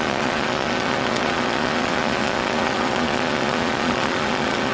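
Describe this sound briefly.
Honda 2.5 hp engine pump running steadily while water from its hose rushes and splashes into a Keene highbanker's sluice.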